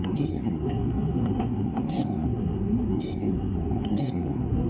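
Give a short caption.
Key-press beeps from a UNI-T UTG1005A function generator as its number keys and soft keys are pressed to enter values.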